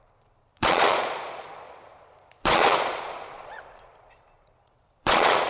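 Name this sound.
pistol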